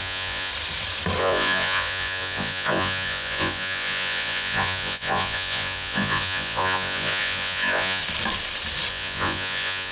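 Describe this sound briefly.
Sliced chorizo, onion, carrot and celery frying in a large non-stick pan, stirred and tossed with a plastic spatula.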